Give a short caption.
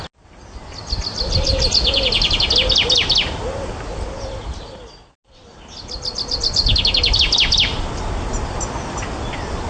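Songbirds singing.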